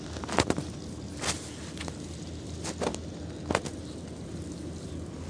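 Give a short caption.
Small Power Tec outboard motor running with a steady low hum. Four or five sharp knocks sound over it.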